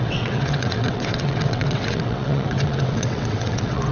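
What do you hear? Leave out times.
Light, irregular metallic clicks and ticks as the small engine's valve cover bolts are worked out by hand and handled, over a steady low hum.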